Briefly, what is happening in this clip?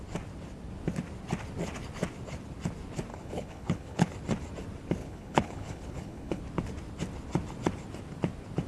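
A large knife shaving curls off a stick of wood.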